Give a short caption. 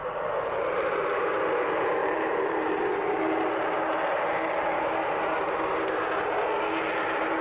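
Lockheed U-2S single General Electric F118 turbofan at take-off power as the jet rolls down the runway and lifts off.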